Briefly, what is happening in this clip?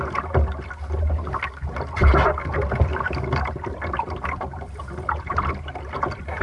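Water rushing and splashing along the hull of a small Aqu@Muse sailboat under sail.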